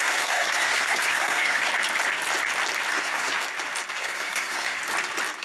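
Audience applauding: many hands clapping, starting right as the speech ends and easing off a little in the second half.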